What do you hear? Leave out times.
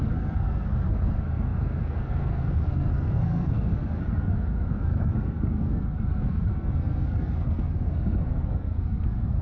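Ducati Multistrada 1200 Enduro's V-twin engine running at a steady cruise, mixed with wind noise on the microphone riding along with it.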